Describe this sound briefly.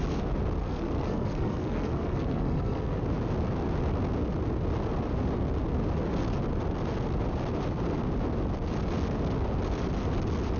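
Steady wind rush and road noise on the microphone of a Hero XPulse 200 motorcycle riding at speed.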